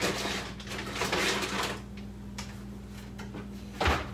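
Rummaging through a kitchen cabinet, with packages and containers shifting and clattering, then one sharp knock near the end.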